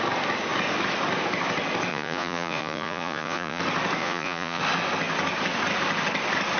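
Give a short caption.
Longtail boat engine running steadily, a loud continuous drone with no change in speed.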